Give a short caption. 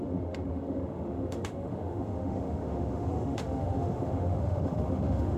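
Railway carriage rolling along the track, heard from inside: a steady low rumble that grows louder, with scattered sharp clicks and creaks.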